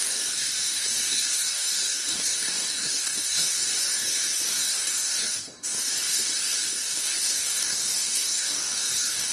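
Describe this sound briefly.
Fossil giant clam shell ground on a coarse 150-grit grinding disc driven by an electric motor, rounding the pendant's rim.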